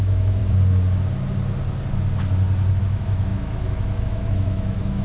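A steady low machine hum with a few fainter steady tones above it, slightly rougher and more uneven from about half a second in.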